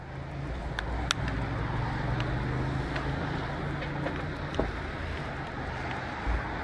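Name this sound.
street traffic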